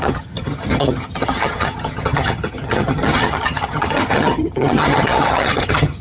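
Cardboard collectible box being handled and its packaging shifted: a string of irregular clicks, taps and rustles.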